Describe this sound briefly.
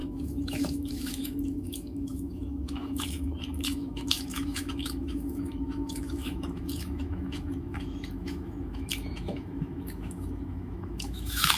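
Close-miked chewing of rice and fried catla fish eaten by hand: a steady run of small wet mouth clicks and smacks.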